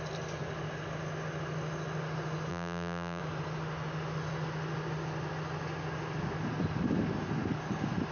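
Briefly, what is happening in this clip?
Diesel locomotive of a container freight train approaching slowly, its engine running at a steady low note.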